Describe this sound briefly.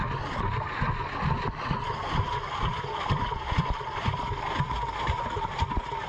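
Water sloshing and splashing in a washing machine drum as it tumbles soapy laundry, heard from inside the drum, with irregular low knocks and a steady whine.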